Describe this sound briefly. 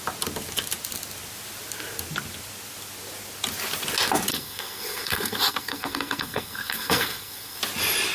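Handling noise: light clicks, taps and rustles of hands working with small equipment.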